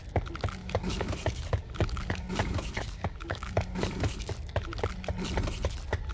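A quick, irregular run of sharp clicks and knocks, several a second, over a faint low hum.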